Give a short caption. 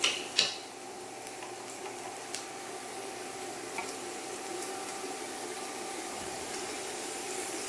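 Sliced mushrooms, garlic and ginger sizzling in oil in a wok.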